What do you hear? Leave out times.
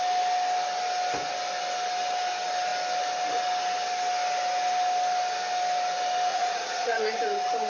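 Handheld hair dryer running steadily, a rushing blow with a constant whine, while it dries a woman's hair; it is not on its highest setting.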